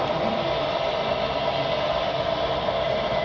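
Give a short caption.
HO scale model freight train rolling past on the track, a steady running hum of the cars' wheels and the locomotive.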